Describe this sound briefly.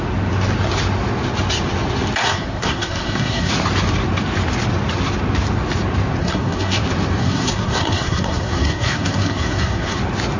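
Paper towel rustling and pressing as hands wipe raw mackerel fillets dry, with scattered small ticks.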